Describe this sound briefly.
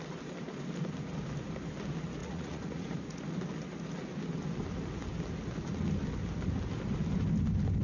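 Steady rain falling.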